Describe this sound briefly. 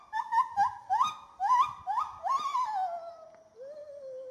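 Lar (white-handed) gibbon calling.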